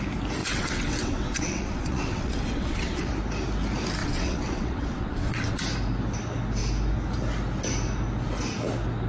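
Small sharp clicks and light rustling as paper cupcake liners are set into a metal muffin tin and batter is spooned into the cups, with a faint low hum coming in about halfway.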